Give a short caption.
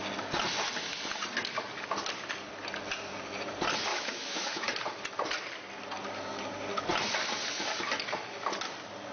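An automatic screw-fastening machine is running.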